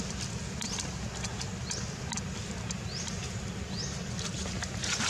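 Baby macaque drinking milk from a small carton held to its mouth: a few sharp sucking clicks, then dry leaves rustling near the end as it moves about on the ground.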